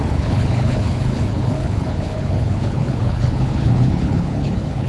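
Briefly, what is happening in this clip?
Steady rumble of city traffic on a wet road, with a faint wavering whine from an engine.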